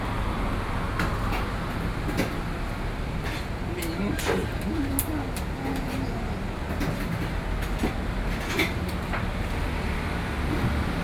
北投區中和里, Taipei City - At the roadside
In front of fried chicken shop, Traffic Sound
Sony PCM D50+ Soundman OKM II